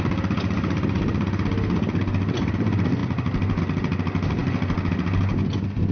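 Engine of an ATV-and-rough-cut-mower rig running steadily, with rapid even firing pulses, a little quieter near the end.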